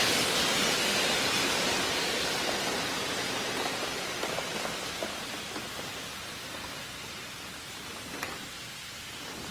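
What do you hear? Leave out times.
Compressed gas rushing from the cylinder into a Nebulus emergency flotation device as it inflates after the ripcord pull.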